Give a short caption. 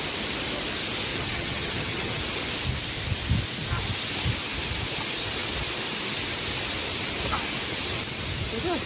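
Steady rushing of Rainbow Falls, a waterfall pouring down a rock face.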